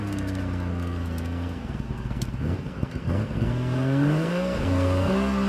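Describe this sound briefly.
Small Suzuki 4x4's engine labouring up a rocky climb.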